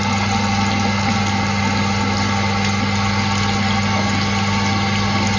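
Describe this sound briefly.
Water running steadily from a bathroom tap, splashing over a vacuum-cleaner filter as it is rubbed under the stream and into the sink below. A steady low hum sits underneath.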